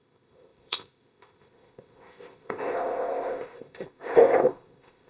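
A short click, then the plastic stand of an LED television scraping on a wooden workbench as the set is turned, twice, the second scrape louder.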